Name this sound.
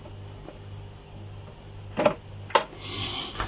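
record player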